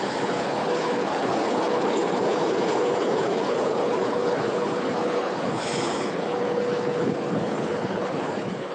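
Avanti West Coast Class 390 Pendolino electric train running along the platform: a steady rumble of wheels on rail with a steady whine. A brief high hiss comes about five and a half seconds in and a short knock about a second later.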